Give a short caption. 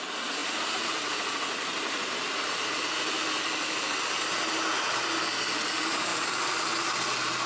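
Model railway locomotive running on track.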